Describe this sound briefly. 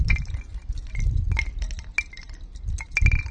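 Bamboo wind chime swaying: hollow bamboo tubes knocking together at irregular intervals, each knock with a short ringing note.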